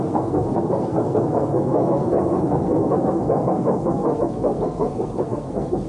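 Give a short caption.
Steam train running: a continuous heavy rumble of locomotive and train noise.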